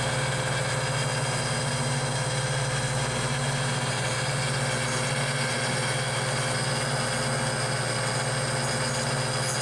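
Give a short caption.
A lathe converted to a cam grinder is running steadily, with its tool post grinder grinding a practice cam blank for a scale model engine camshaft. The profile is copied from a master cam through a follower on the cross slide.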